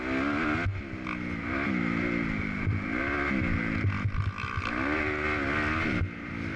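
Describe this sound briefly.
Honda CRF250R's single-cylinder four-stroke engine revving up and dropping back again and again as the rider accelerates and shifts gears, heard from the rider's helmet camera. Sharp knocks come through often over the bumps.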